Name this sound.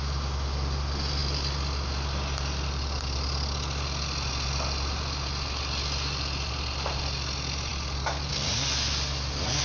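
engine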